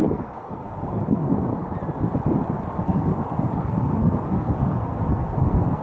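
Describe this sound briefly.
Wind buffeting the camera's microphone.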